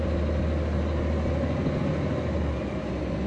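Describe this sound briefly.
Caterpillar C13 ACERT inline-six diesel of a NABI 40-SFW transit bus, heard from inside the bus.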